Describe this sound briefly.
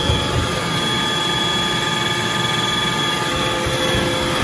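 iRobot Roomba 960 robot vacuum running while it drives across a hardwood floor: a steady whir from its suction motor and brushes, with a high whine held over it.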